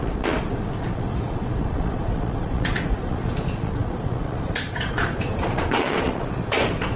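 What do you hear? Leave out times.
Small items being handled by hand: irregular clicks, clinks and rustles of plastic packaging and small metal hardware.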